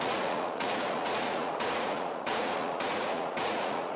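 Glock 19C compensated 9mm pistol firing about seven shots in steady succession, roughly two a second, each shot echoing heavily off the walls of an indoor range.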